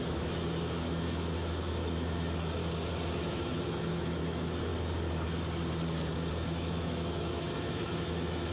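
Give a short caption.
Toro Groundsmaster 7210 zero-turn ride-on mower's diesel engine running.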